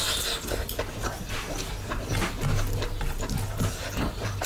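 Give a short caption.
Close-miked eating sounds: wet chewing and lip smacks.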